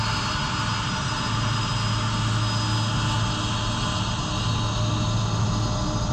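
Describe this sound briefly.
Boeing 747-400 taxiing past with its four Pratt & Whitney PW4056 turbofans running at taxi power: a steady loud jet roar and whine.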